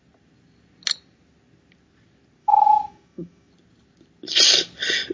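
A man crying: sniffles and short choked sobbing breaths with silences between them, the loudest a pair of sharp sniffs about four and a half seconds in.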